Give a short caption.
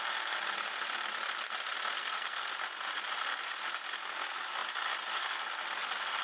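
Cordless drill spinning a four-toothed socket-reaming cutter that grinds glued-in PVC pipe out of an ABS fitting, a steady loud cutting noise.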